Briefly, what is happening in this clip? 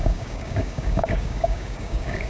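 Swimming-pool water heard from underwater, muffled: irregular splashes, gurgles and sloshes from people wading and jogging through the pool.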